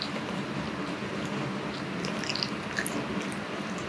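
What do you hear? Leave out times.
Papillon licking its lips and mouthing a blanket: faint, scattered wet mouth clicks.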